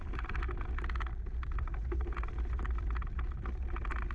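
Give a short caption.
Steady low rumble of wind and vibration on a moving microphone, with dense irregular rattling and crunching of the trail as it moves fast behind a running dog.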